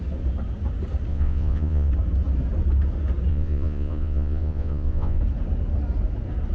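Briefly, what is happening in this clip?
Low steady rumble of an escalator in a large terminal hall, with an indistinct murmur of passengers' voices.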